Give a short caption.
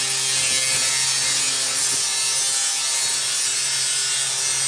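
Cordless angle grinder with an abrasive disc grinding metal.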